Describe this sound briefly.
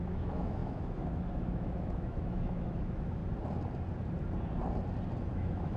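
Steady low hum and rumble with wind noise on the microphone, from a camera moving along a paved path.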